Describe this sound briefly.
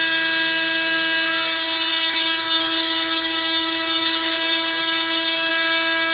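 The propulsion motors of a small air-driven bait boat running with a loud, steady high whine.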